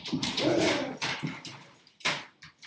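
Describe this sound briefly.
Pet dogs barking and whining in excitement.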